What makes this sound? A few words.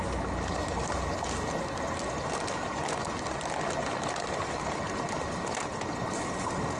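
ambient noise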